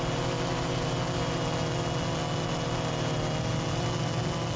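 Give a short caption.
A drone's motors and propellers whining steadily, heard from the camera on board.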